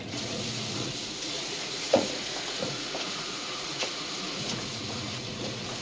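Washing machines running: a steady hiss of water with a low motor hum that drops out about half a second in and returns near the end, and a few light knocks in between.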